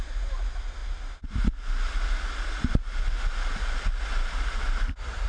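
Steady rush of water tumbling down a waterfall cascade, with wind rumbling on the action camera's microphone.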